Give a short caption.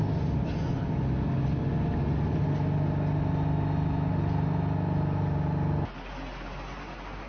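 A road vehicle running with a steady low hum.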